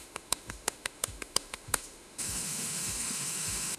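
A run of sharp, irregular crackling clicks, then a loud steady hiss that starts abruptly a little past halfway and cuts off just before the end.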